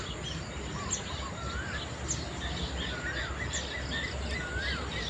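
Birds calling outdoors: a short wavy whistled note repeated about once a second, with thin high chirps between, over a steady low background hiss.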